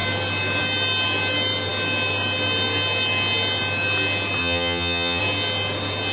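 Taiyo jointer running with a steady whine from its spinning cutterhead as a long wooden board is fed across it and planed.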